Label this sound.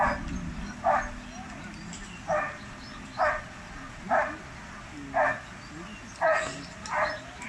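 animal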